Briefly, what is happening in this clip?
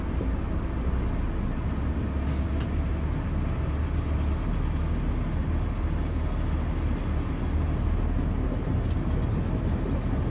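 Volvo lorry's diesel engine running as the truck rolls slowly over gravel, heard from inside the cab as a steady low rumble.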